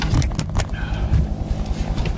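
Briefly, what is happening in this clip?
Boat's outboard motor running steadily at trolling speed.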